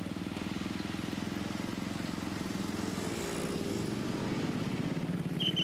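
An engine running steadily, with a brief rise in pitch about halfway through, and three short high chirps near the end.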